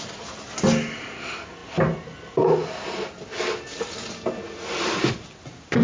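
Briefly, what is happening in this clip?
Black particleboard floating shelf being slid onto its tight-fitting hidden wooden frame on the wall: a series of wooden knocks and thumps, a few of them sharp.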